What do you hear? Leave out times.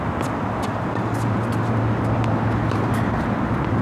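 Tennis ball being hit with a racket and bouncing on an outdoor hard court in a rally.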